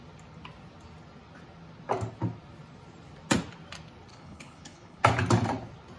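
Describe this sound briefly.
Cordless drill driving 1¼-inch pocket-hole screws into pine in short whirring bursts, broken by sharp clicks and knocks of the bit, screws and wood being handled.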